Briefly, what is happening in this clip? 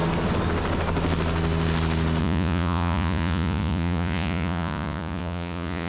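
Helicopter rotor and turbine running close by, steady and loud with a fast rotor pulse. Late on the low hum grows stronger and steadier as the helicopter lifts off.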